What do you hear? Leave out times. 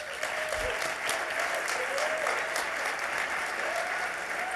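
Audience applauding.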